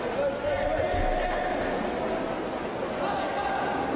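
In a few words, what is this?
referee whistle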